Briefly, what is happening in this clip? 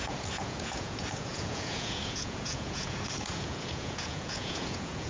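Green felt-tip marker drawing short stripes on paper: a quiet, irregular series of quick scratchy strokes.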